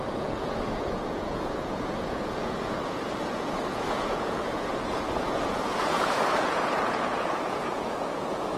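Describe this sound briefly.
Ocean surf: a steady wash of breaking waves.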